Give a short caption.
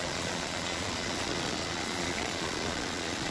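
Steady rush of stream water flowing through a narrow rock canyon.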